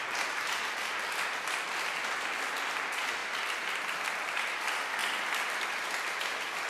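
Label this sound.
applause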